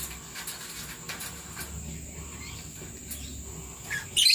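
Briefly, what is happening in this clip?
A flock of lovebirds giving shrill, high-pitched chirps in short bursts.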